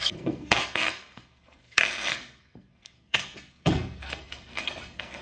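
Inflatable air-column plastic packaging being handled and pulled apart: crinkling, rustling plastic broken by several sharp clicks and knocks.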